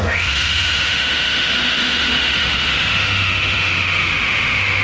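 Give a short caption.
Table saw starting with a sudden high whine and running as a block of closed-cell urethane foam is fed through it on edge, cutting guideline kerfs into the edges.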